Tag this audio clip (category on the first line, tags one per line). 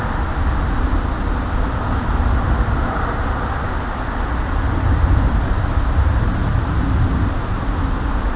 Soundscapes > Nature
nature
phenological-recording
raspberry-pi
soundscape